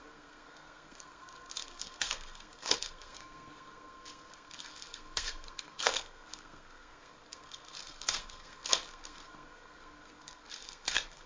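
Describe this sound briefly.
Foil trading-card pack wrappers being torn open and crinkled by hand.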